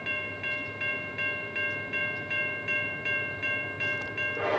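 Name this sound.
train horn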